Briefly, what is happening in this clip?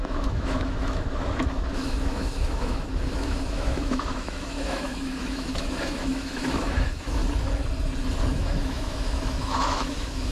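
Mountain bike ridden along a trail, heard from a camera on the bike or rider: a steady low rumble of wind and tyre noise on the microphone, with rattles and a few brief higher scrapes.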